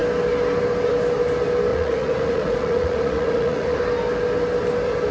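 Steady machine whir with one constant mid-pitched hum, like a large electric fan or blower running without change.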